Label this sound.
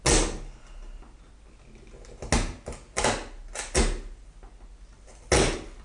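wood chisel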